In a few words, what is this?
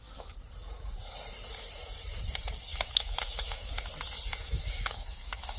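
scraping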